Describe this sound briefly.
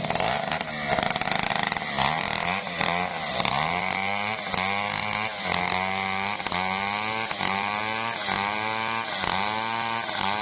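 Two-stroke chainsaw ripping a coconut palm trunk lengthwise, running steadily under load.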